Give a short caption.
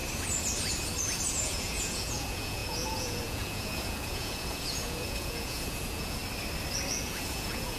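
Natural ambience.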